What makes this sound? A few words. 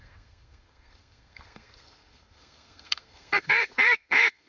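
duck call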